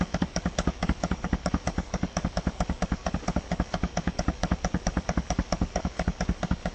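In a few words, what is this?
computer mouse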